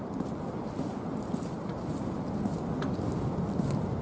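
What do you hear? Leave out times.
Footsteps of someone walking on pavement over a steady outdoor background noise.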